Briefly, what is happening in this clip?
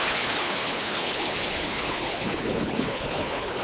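Sea waves washing onto a sandy beach, with wind buffeting the microphone, a steady rushing noise.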